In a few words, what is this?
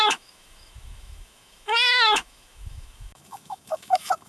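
cat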